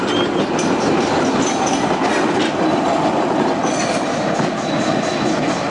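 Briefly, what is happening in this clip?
Passenger train with a diesel locomotive rolling past, wheels clicking over rail joints over a steady rumble.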